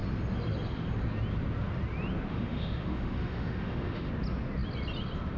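Wind buffeting the microphone as a steady low rumble, with birds chirping faintly: a few short rising whistles and quick runs of repeated chirps.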